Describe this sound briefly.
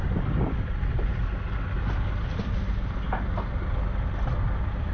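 Mechanised fishing boat's engine running steadily, with wind on the microphone and a few brief knocks.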